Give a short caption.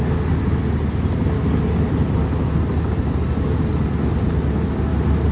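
Hino F21C 21-litre V8 diesel engine of a tracked paddy-puddling tractor running steadily with a low, even drone.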